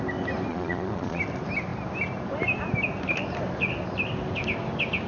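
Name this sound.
bird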